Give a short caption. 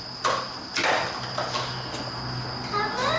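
Hand work with a screwdriver on a small Tecumseh engine's carburetor: scattered clicks and knocks of metal tools, with two long stretches of loud rustling noise. A steady high insect drone runs underneath.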